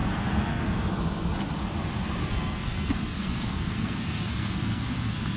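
Steady rush of water pouring over a spillway, with wind buffeting the microphone.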